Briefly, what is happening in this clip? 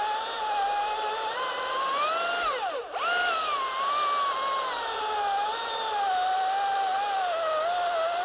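Husqvarna T540i XP battery top-handle chainsaw cutting three cookies off a 7-inch spruce log. The electric motor's whine sinks in pitch as the chain bites into the wood and rises sharply as each cut breaks through, with short stops between the cuts.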